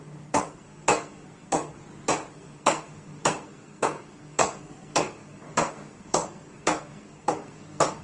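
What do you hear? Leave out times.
A ball bouncing repeatedly on the face of a wooden cricket bat as it is kept in the air.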